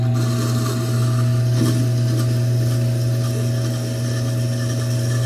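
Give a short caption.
Tormek T4 wet sharpening machine humming steadily while a steel knife blade in its jig is held against the wet grindstone, a steady scratchy rubbing.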